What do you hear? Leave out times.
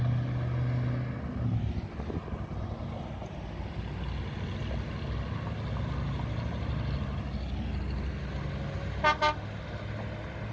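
Cars driving past on a street, their engines running.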